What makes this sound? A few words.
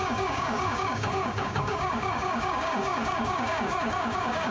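diesel engine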